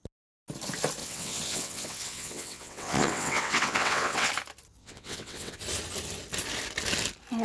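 Metal costume jewelry (bracelets and earrings) jangling and clinking as gloved hands lift a bundle from a box and spread a pile out on a table. It starts about half a second in and keeps up as a dense run of small metallic clicks, with a brief lull a little past halfway.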